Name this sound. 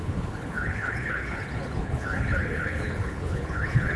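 crossing bell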